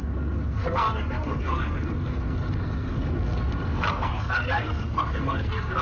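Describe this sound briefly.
A voice speaking in short phrases with pauses between them, over a loud, steady low rumble.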